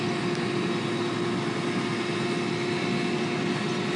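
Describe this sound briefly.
Cotton module truck's diesel engine running steadily under load with a whine from its drive, as the tilted bed takes on a cotton module.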